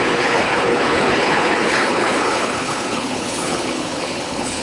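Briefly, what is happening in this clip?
Lung Meng converting machine running multilayer material over its rollers: a steady mechanical running noise with hissing.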